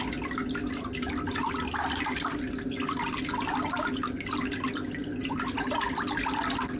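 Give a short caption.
Steel nail nippers and a thin nail tool working on a thick, yellowed big toenail: an irregular run of small clicks and scraping crackles with a few short pauses, over a steady low hum.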